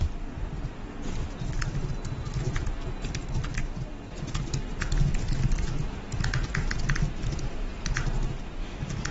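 Computer keyboard being typed on: faint, irregular key clicks in quick runs with short pauses.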